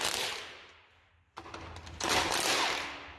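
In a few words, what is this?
ratchet wrench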